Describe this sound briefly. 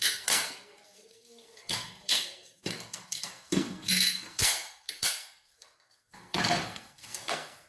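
Clattering of dry-roasted coconut pieces and a steel mixer-grinder jar as the jar is loaded and its lid fitted.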